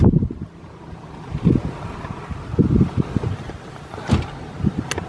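Wind buffeting the microphone in irregular low thumps and rumbles, with a few sharp clicks.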